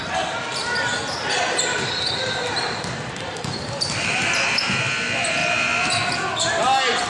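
Basketball bouncing on a hardwood gym floor during play, with spectators' voices echoing around a large hall.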